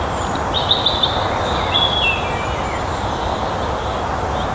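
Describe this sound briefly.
Small birds chirping and calling in two spells over a steady rushing outdoor noise.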